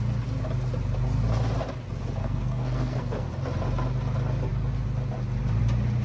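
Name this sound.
diesel engine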